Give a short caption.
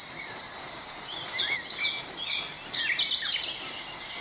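Birds chirping in the background.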